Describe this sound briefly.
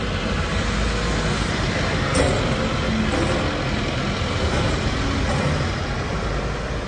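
Diesel backhoe loaders running as a steel trench plate is moved.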